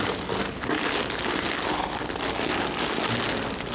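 Hands rummaging through a cardboard box of giveaway t-shirts: an irregular run of rustling and scraping as the items are pulled about.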